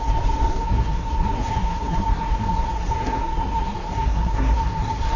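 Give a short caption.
Indoor room noise: a low rumble with a constant high-pitched whine over it, and a few faint knocks and clicks.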